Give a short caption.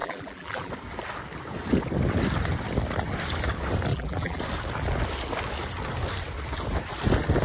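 Wind gusting on the microphone, with splashing as a small dog wades and trots through shallow water.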